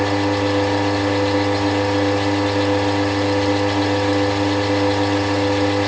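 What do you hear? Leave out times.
Scheppach DP18 Vario bench drill press running at steady speed, a constant motor hum with several steady tones, as it spins a freshly fitted chuck for a runout check. The sound starts abruptly at full level, already at speed.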